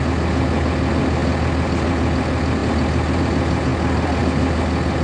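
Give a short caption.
Cummins ISC diesel engine of a 1999 NovaBus RTS transit bus heard from inside the cabin, running with a steady low drone.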